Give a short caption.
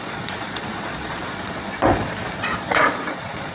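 Round bread slices shallow-frying in hot oil in a pan: a steady sizzle with scattered crackles and pops. A few louder clicks and scrapes come from a metal spatula turning the bread.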